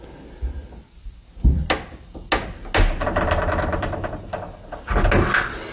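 Round metal doorknob on a wooden door being turned and worked: a series of sharp latch clicks, with a rattle of the knob in its fitting about three seconds in.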